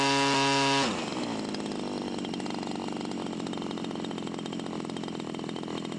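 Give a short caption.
GF26I two-stroke gasoline model-aircraft engine running and spinning its propeller. It idles.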